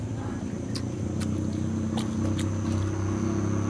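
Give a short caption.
Motorcycle engine running, slowly getting louder.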